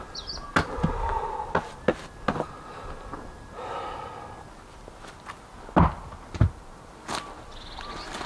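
Scattered sharp knocks and clicks from shovel work in a dug earth pit, the loudest a heavy thump about six seconds in.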